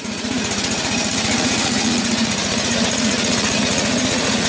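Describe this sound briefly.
A small engine running steadily and loudly throughout.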